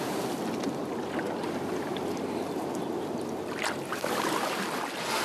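Water lapping and gurgling around a canoe, a steady low wash with a few faint clicks and knocks, the sharpest about three and a half seconds in.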